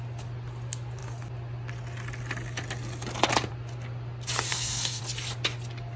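Cardboard and paper packaging of an iPad mini box being handled: light taps and rustling, a louder clatter about three and a half seconds in, then a brief hissing slide of paper over cardboard near five seconds. A steady low hum runs underneath.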